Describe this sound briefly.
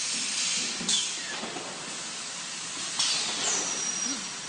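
Ultrasonic welding machine for flat-plate solar panels working.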